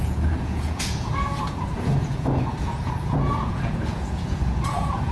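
Domestic chickens clucking softly, a few short calls spread through.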